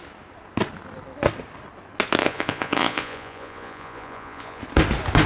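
Aerial fireworks going off: a couple of single pops, then a quick run of crackling reports about two to three seconds in. After a short lull, three loud bangs follow in quick succession near the end.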